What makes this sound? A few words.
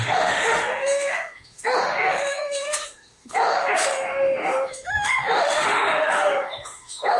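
dog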